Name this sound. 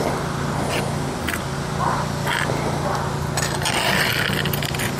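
metal scraping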